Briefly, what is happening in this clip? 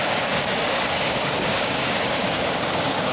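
Shiraito Falls, a wide waterfall of many thin streams spilling over a rock face, making a steady rushing sound, with three brief clicks.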